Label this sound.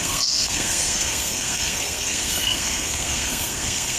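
ambience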